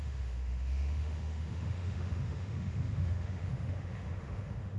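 An SUV driven hard through deep snow: engine running under load with its wheels churning the snow, heard as a steady low rumble.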